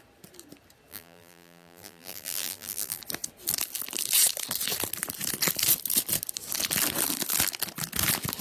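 A Pokémon trading card booster pack's foil wrapper being torn open and crinkled. Faint crackles at first, turning loud and continuous from about four seconds in.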